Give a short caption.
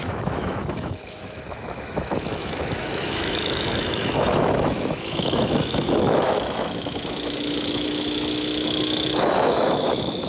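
Motorcycle-and-sidecar engine running while riding along the road, with wind rushing over the microphone.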